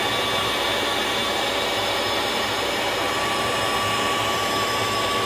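Vacuum cleaner and a CNC router running together: steady airflow noise with a motor whine, a higher steady tone joining about three seconds in.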